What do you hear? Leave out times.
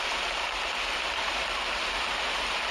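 Steady rain falling on a car's windshield, with a few brief louder drop taps standing out.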